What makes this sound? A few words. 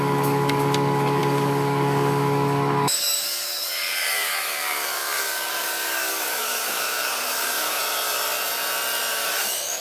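masonry saw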